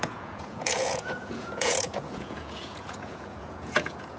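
Hand work fitting a rear spoiler onto a microcar's roof: two short rasps about a second apart, then a single sharp click near the end.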